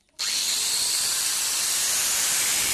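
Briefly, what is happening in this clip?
Angle grinder grinding a steel chisel.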